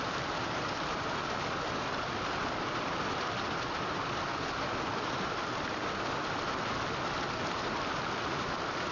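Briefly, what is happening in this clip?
Rushing water of a rocky creek cascade, a steady, unbroken rush of white water.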